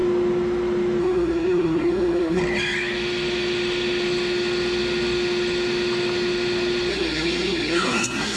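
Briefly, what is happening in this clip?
Cabinet table saw running with a steady motor hum.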